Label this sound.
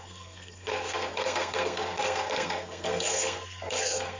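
ladle stirring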